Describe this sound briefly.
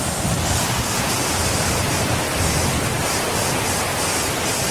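Loud, steady rushing noise of wind buffeting the microphone, mixed with the rush of moving water.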